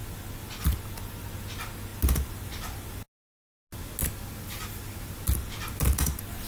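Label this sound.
keyboard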